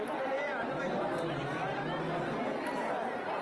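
A large outdoor crowd chattering, with many voices talking over one another at a steady level.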